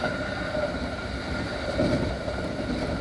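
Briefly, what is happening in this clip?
Onboard running sound of a Keikyu 1500-series electric train with chopper control.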